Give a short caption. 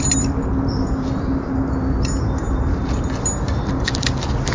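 Light metallic clicks and jingles, irregular and scattered, from fishing tackle: a spinnerbait's blades and wire being handled and cast, and the reel being worked. A steady low hum runs underneath.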